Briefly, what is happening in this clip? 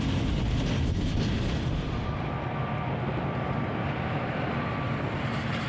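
CSX diesel locomotive's air horn blowing as the freight train approaches: a long blast, a short one.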